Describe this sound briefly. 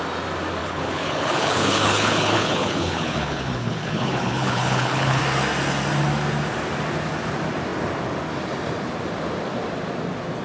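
Surf breaking on a sandy beach.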